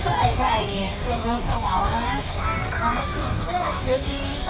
Walking in the night market, traffic sound, vendors peddling, Binaural recordings, Sony PCM D100+ Soundman OKM II
6 October 2017, 18:46